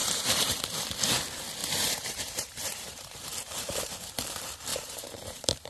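Dry beech leaves rustling and crackling as a hand pushes through the leaf litter, louder at first and then softer, with one sharper click near the end.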